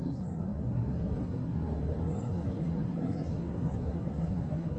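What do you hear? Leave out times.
A boat's engine running with a steady, unchanging hum, while birds give many short, high chirps throughout.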